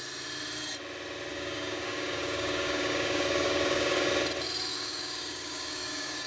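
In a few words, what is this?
belt grinder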